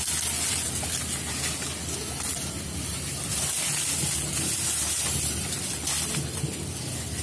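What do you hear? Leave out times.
Leaves and branches of a waru (sea hibiscus) tree rustling and scraping in irregular bursts as a person climbs it barefoot.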